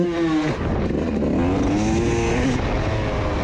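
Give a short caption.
Motocross bike engine heard on board, its pitch repeatedly climbing under throttle and dropping away as the rider shifts and backs off around a dirt track.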